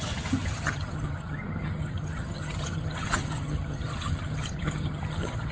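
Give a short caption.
Water sloshing and splashing in short irregular bursts as a carp is let out of a wet retention sling into the lake, over a steady low wind rumble on the microphone.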